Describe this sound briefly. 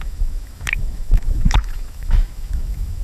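Water sloshing and gurgling around a diver's waterproof action camera, with irregular clicks and knocks.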